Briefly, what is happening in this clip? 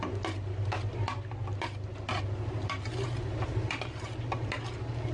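A spatula scraping diced hotdog and tofu off a plate into a frying pan, with irregular sharp taps of the spatula against the plate and pan.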